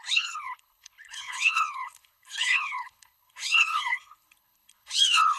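Kittens mewing: about five high-pitched mews, roughly one a second, each rising and then falling in pitch.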